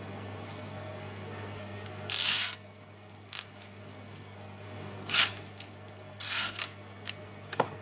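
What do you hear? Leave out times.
Handling noise from gathering roses and greenery into a hand-tied bunch.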